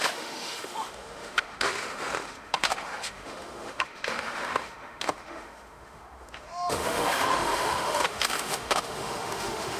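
Skateboard sounds: urethane wheels rolling on concrete and asphalt, with a dozen sharp clacks of the board popping and landing, and the board hitting a concrete ledge near the start. The rolling noise swells and runs steady over the last couple of seconds.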